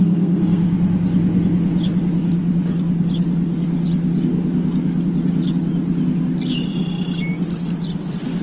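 Fishing reel being cranked steadily to retrieve a topwater lure, a low whirring hum that eases off near the end. Birds chirp briefly several times.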